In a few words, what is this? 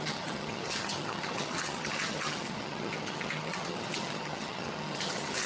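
clicks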